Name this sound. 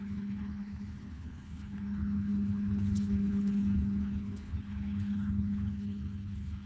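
tractor engine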